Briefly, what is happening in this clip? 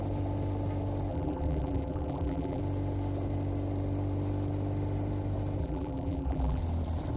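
BMW R1200GS boxer-twin engine running under way at a steady pitch, over a rush of wind and road noise.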